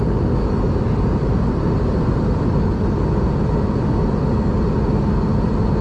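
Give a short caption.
Steady cabin noise of an Airbus A320 airliner in flight: engine and airflow noise, a deep even rush with a faint steady high whine over it.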